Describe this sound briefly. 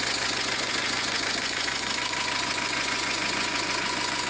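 Renault 1.9 dCi four-cylinder turbodiesel engine running steadily, with a thin high whine through much of it. This is the engine noise that the owner says began after switching the engine oil from Elf to Shell.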